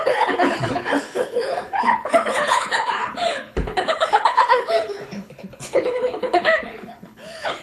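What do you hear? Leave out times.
A young boy laughing hard in repeated fits.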